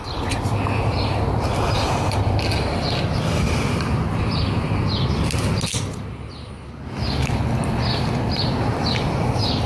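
Scissors snipping through the stems of echeveria pups: small clicks here and there and a loud pair of sharp snips about five and a half seconds in.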